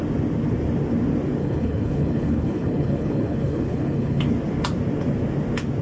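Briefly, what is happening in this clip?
Steady low machine rumble of a workshop.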